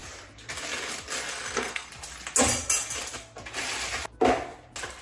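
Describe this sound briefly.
Plastic pouch of brownie mix crinkling and rustling as it is handled and emptied, with a few sharp louder crackles.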